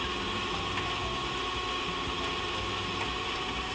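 Heavy tow truck's diesel engine running steadily while its crane winch hauls an overturned dump truck upright, with a thin steady whine over the low rumble.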